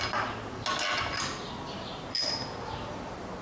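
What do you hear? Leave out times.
Steel bolts for the oil pan being handled, clinking against metal: a dozen or so irregular short, bright clinks with brief rattles.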